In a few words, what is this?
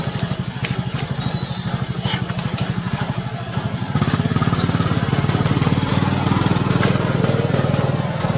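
engine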